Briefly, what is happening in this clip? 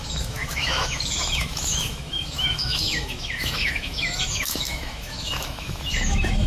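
Birds chirping and calling over a steady low background hum.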